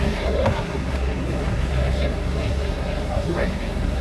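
Mini excavator engine running steadily under load, with hydraulic work sounds as the bucket digs and pries at a tree stump.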